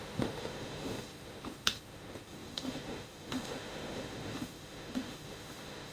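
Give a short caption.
Close-up crunching and chewing of Pringles potato crisps.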